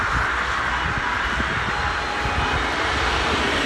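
Steady outdoor rushing noise with a low, fluctuating rumble, the hum of a distant engine-like background.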